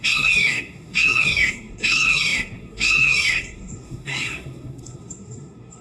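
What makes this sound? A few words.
hawk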